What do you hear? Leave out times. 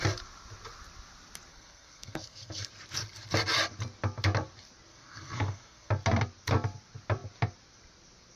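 Irregular knocks and scraping strokes on wood, coming singly and in several short quick runs.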